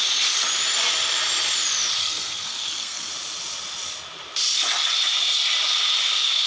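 CNC plasma cutter cutting steel plate: a steady hiss of the plasma arc. The hiss fades out about two seconds in, with a faint falling whine, while the torch moves to its next cut. It starts again abruptly just before four and a half seconds in.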